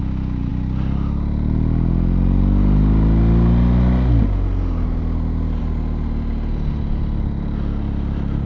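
BMW R 1250 GS Adventure's boxer-twin engine pulling, its note rising steadily for a few seconds. About halfway through the note drops off sharply, and the engine runs on evenly at lower revs.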